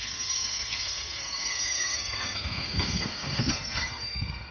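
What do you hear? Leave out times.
Freight train of container wagons rolling past, with a continuous high-pitched squeal from its wheels over the rumble.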